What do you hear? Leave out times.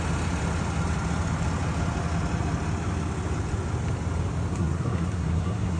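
2020 Ram 2500's Cummins 6.7-litre inline-six turbo diesel idling steadily, an even low rumble.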